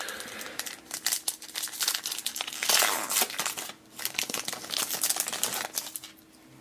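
Magic: The Gathering booster pack's foil wrapper crinkling and tearing as it is opened by hand, dying down about six seconds in.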